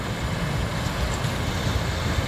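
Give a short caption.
ScotRail Class 156 Super Sprinter diesel multiple unit running past.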